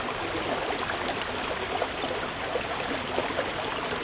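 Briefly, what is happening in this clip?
A steady, even rushing noise, like running water, that does not change throughout.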